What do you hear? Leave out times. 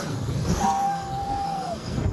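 Supercharged mini jet boat engines running hard through river rapids, with rushing water and spray. The engine pitch rises and falls over the waves.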